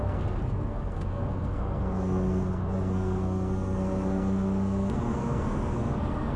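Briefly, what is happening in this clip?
In-cabin sound of a BMW E36 323i's 2.5-litre straight-six engine pulling under load on a track lap, with tyre and road noise throughout.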